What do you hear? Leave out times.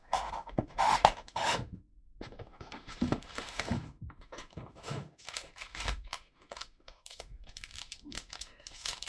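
Plastic wrapping on a sealed box of trading cards and its packs being torn open and crinkled. It comes in irregular bursts of tearing and rustling mixed with clicks and light knocks.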